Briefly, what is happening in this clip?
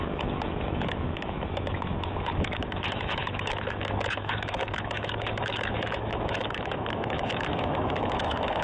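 Handling noise from a handheld camera being carried along: a loud, rough rumble on the microphone with irregular knocks throughout.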